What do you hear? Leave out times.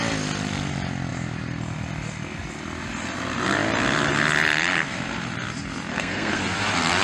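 Motocross bike engines revving up and down as they ride the dirt track, the pitch rising and falling with throttle and gear changes.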